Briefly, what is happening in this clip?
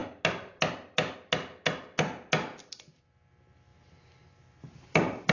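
Wooden mallet striking a chisel into a wooden beam to chop out a mortise.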